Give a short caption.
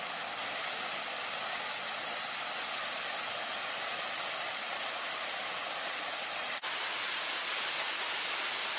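Water cascading over the stone ledges of a landscaped waterfall into a pool.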